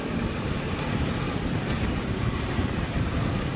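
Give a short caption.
Vehicle engine running while under way, its pitch rising and falling with the throttle, over a steady rush of road and wind noise.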